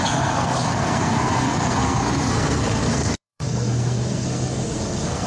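Road traffic going by: a steady rush of passing vehicles that swells over the first three seconds. It breaks off in a brief gap, then goes on with a low engine hum.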